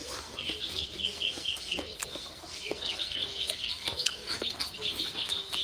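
Chickens clucking in short repeated calls, with quick runs of high chirping, over close chewing sounds.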